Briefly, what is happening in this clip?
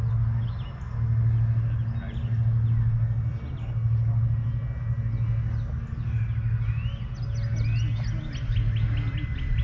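Wild birds chirping and calling.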